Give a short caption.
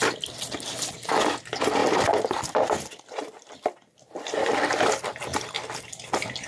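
Dog eating soft, mashed food from a bowl: irregular wet smacking, lapping and chewing noises close up, with a couple of short pauses.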